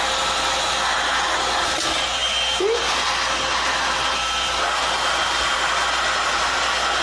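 Electric heat gun blowing hot air, a steady rushing hiss with a faint constant high whine. A single sharp click about two seconds in.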